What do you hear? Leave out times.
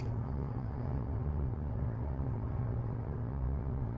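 Steady low hum and rumble with a few faint clicks of a metal pick working at a small steel e-clip on a gear.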